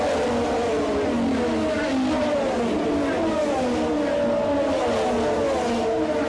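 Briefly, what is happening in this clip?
Engines of several open-wheel race cars running at speed on a wet street circuit, their pitches repeatedly climbing and dropping and overlapping as cars accelerate, shift and pass.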